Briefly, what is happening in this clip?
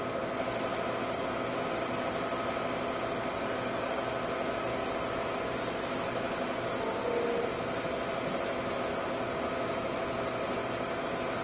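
Aquarium pump and filtration equipment running with a steady hum of several held tones.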